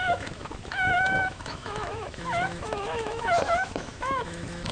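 Golden doodle dogs whimpering: a run of short, high cries that waver up and down, several overlapping, roughly one or two a second. A sharp click comes near the end.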